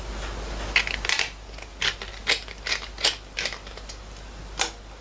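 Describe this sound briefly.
A small steel bracket and hand tools clinking against a steel milling-machine vise as they are handled.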